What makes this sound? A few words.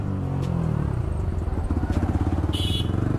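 motorcycle exhaust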